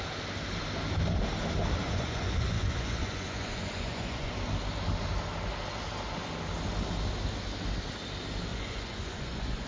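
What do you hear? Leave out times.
Outdoor street ambience.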